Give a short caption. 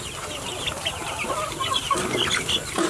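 A pen of young chickens calling.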